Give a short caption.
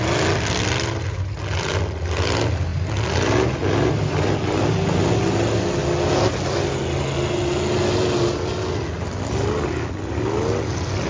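Engines of several full-size demolition-derby pickup trucks running hard at once, their overlapping revs rising and falling as the trucks spin and push through mud.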